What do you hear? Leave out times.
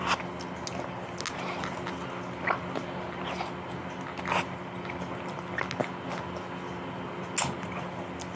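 Mouth noises of a person eating ripe mango by hand: scattered wet smacks and clicks as the soft flesh is sucked and bitten off the peel and seed.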